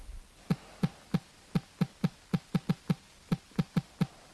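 A run of about fourteen quick, faint taps typing on a smartphone's on-screen keyboard, one tap per letter, at an uneven typing rhythm.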